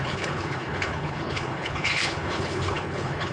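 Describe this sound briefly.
Steady electric fan noise, with a few light taps and rustles from small cardboard ink boxes being handled.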